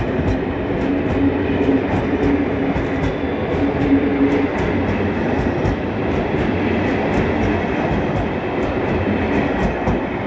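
Passenger coaches of a departing train rolling past at low speed, their wheels clicking over rail joints over a steady rumble. A low hum stops about four and a half seconds in, and the sound eases a little near the end as the last coach pulls away.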